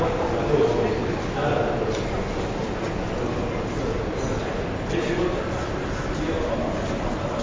Nearly no one is waiting, but at least some are in this empty lobby of the airport, close to the entrance of Terminal 1, B. A man is asking for money, he asked me already at the main train station in Frankfurt and at the train station of the airport (hear there), now the securities recognise him and tell him to leave. Arount 3:40. They are whisteling, "Guten Tag der Herr, was machen Sie" "Nix".
Hessen, Deutschland, 24 April 2020, ~18:00